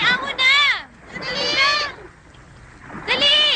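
High-pitched human voices calling out: a quick run of syllables, then two separate drawn-out calls that rise and fall, with short pauses between.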